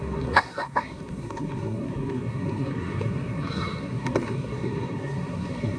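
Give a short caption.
Car engine and road rumble heard from inside a moving car, with faint voices now and then.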